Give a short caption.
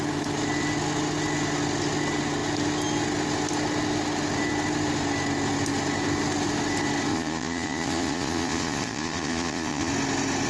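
Ponsse Wisent forwarder's diesel engine running steadily as the machine drives, slowly growing louder as it comes closer.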